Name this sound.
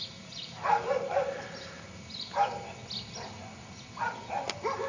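dog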